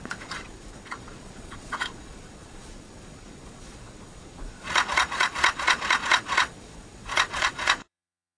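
Airsoft rifle firing two quick strings of shots, about a dozen sharp cracks at roughly seven a second and then five more, after a few faint clicks. The sound cuts off suddenly near the end.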